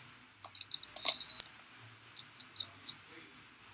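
A run of short, high chirps, several a second at an even pace, loudest about a second in.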